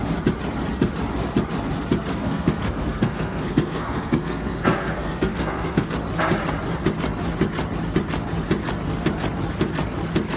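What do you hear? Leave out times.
Air cushion film machine running, a steady mechanical whir with a regular clicking beat as it inflates and seals the film into air pillows.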